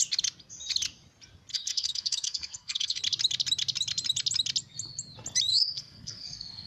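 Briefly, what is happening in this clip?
Kolibri ninja sunbird singing.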